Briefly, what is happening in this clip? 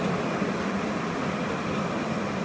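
An RATP tram pulls into an underground station and runs past close by: a steady rumble of wheels and running gear, with a faint high whine.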